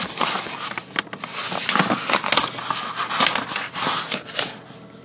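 Paper rustling and crinkling as a book's pages are handled: a run of crackly bursts that stops shortly before the end.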